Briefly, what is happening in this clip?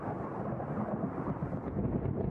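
Thunderstorm: steady rain with rumbling thunder.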